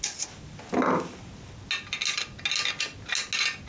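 Light metallic clicks and clinks from a car-body file holder being handled while its tension screw is turned with a screwdriver to bow the file blade. A duller knock comes about a second in, and a quick run of sharp clicks follows in the second half.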